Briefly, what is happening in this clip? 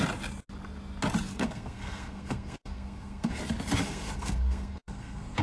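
Plastic food storage containers and bags being handled and set down on refrigerator shelves.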